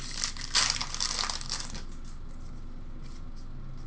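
Upper Deck hockey card pack wrapper being torn open and crinkled: a burst of rustling and tearing in the first half, then quieter handling.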